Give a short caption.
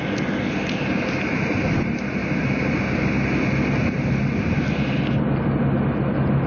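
Car cabin noise while driving through a haboob dust storm.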